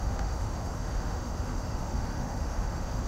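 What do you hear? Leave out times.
Insects chirping steadily in a high band over a low steady rumble.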